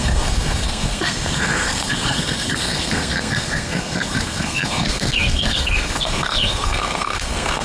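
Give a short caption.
Voices without clear words, such as shouts or laughter, over a steady low rumble.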